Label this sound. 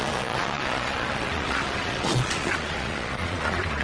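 traffic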